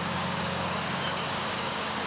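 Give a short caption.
A motor vehicle engine running steadily: an even low hum with a hiss over it.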